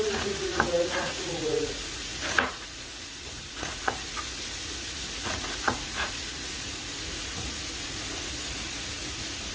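Steaks sizzling in a frying pan with a steady hiss, with a few sharp clicks of a chef's knife meeting a cutting board as an onion is sliced.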